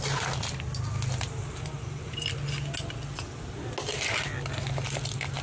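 Metal spoons clinking and scraping against a plate and a wok of cooked crabs. The clinks come at scattered moments, the sharpest about four seconds in, over a steady low hum.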